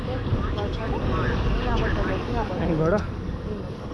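Motorcycle riding noise: a steady low rumble of engine and wind on the move, with faint, indistinct talking over it.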